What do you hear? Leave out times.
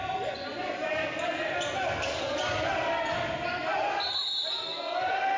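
Spectators' voices and shouts in a gymnasium, with a basketball bouncing on the hardwood court, echoing in the hall.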